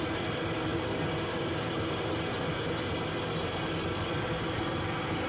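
Biomass gasifier burner firing a large open flame from its outlet pipe: a loud, steady rush with a constant hum, no change in level.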